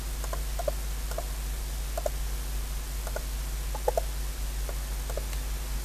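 Computer mouse clicking now and then, often in quick pairs, over a steady low hum.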